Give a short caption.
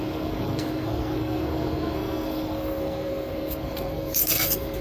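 Shielded metal arc (stick) welding with a 7018 rod on a cheap 110-volt welder.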